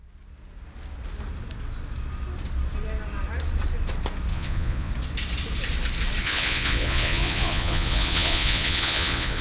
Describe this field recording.
winkelkarretjes, winkelend publiek, shopping people with shopping cadle